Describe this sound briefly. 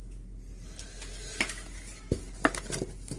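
A trading card being slid into a clear plastic sleeve by hand.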